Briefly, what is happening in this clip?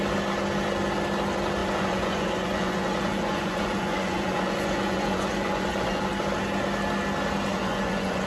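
Steady hum of an aquarium air pump, with the soft fizz of air bubbles streaming from a fountain tube in the tank.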